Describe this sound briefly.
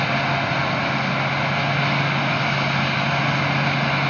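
Combine harvester and grain-cart tractor running steadily in the field: a continuous engine drone with a steady low hum.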